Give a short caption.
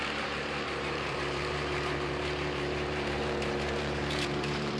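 Loud wood chipper engine running steadily at working speed as evergreen branches are fed into its infeed chute.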